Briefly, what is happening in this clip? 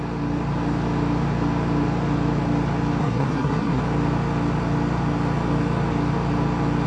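Steady machine hum made of several low, fixed tones over a noise floor, one of them pulsing evenly.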